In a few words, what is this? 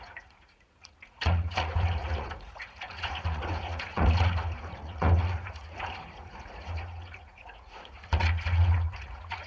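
river water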